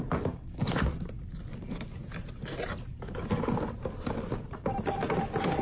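Cardboard toy box with a plastic window being opened by hand: irregular rustling, crinkling and scraping of the packaging, with scattered knocks.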